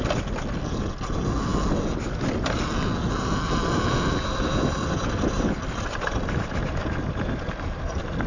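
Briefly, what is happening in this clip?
Steady wind buffeting on the microphone mixed with rumble from the tyres and chassis of a Talaria Sting R MX4 electric dirt bike being ridden along a dirt trail; the motor has no engine note, so wind and trail noise make up most of the sound.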